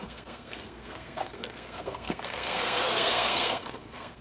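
Banana leaf rustling and crinkling as it is folded by hand, with one longer, louder rustle of about a second past the middle and a few faint handling taps around it.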